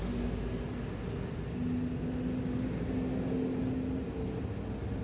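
Steady engine rumble with a low droning hum that grows stronger about one and a half seconds in, and a faint high whine that slowly rises in pitch.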